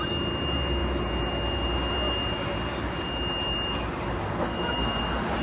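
Steady noise of heavy traffic passing close by on a busy highway, with a deeper rumble from a heavier vehicle going past about a second in. A thin, steady high-pitched whine runs over it.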